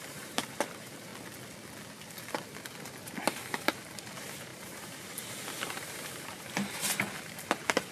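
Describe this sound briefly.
Wood campfire crackling.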